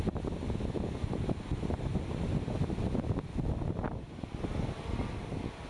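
Wind buffeting the microphone: a loud, rough rumble that rises and falls in gusts.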